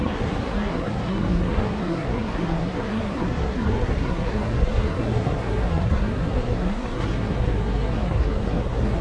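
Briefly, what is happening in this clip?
Wind buffeting a GoPro's microphone while riding a bicycle, a steady low rumble and rush of air.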